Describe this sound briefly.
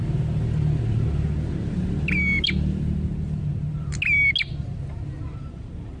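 Prenjak singing.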